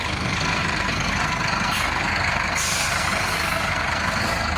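Diesel engine of a Mercedes-Benz city bus idling steadily, heard close beside a wheel, with a brief hiss about halfway through.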